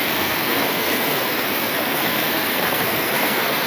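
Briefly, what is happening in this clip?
River whitewater rushing over rocks at close range at a small waterfall's rapids: a loud, steady, unbroken rush of water.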